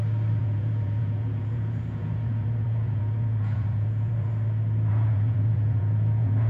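ThyssenKrupp traction elevator's hoist machine running with a steady low hum as the glass car descends.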